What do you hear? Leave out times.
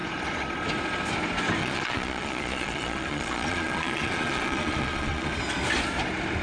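Diesel engine of a 2010 Peterbilt garbage truck with a Wayne Curbtender side-loader body, running at low speed through a slow turn. A steady whine sits over it, and a dozen or so short sharp hisses and clicks, typical of air brakes, come through at irregular moments.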